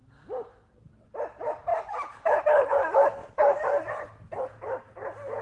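A dog barking rapidly and continuously while fighting a wolf. A dense run of overlapping barks starts about a second in, after one short call.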